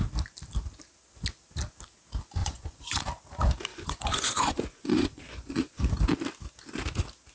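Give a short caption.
Close-up chewing and crunching of crisp Oreo snacks by several people eating at once, with irregular crackling bites throughout.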